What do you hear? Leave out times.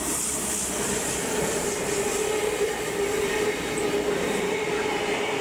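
Loud passing of an intermodal freight train of tank-container, container and trailer wagons, the wheels running steadily on the rails.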